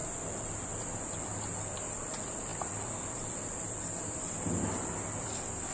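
Crickets trilling: a steady, unbroken high-pitched chirring that holds level throughout.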